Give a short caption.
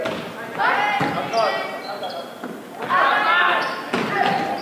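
Volleyball rally in a gymnasium: players calling out, sneakers squeaking on the hardwood floor and the ball being struck, all echoing in the hall.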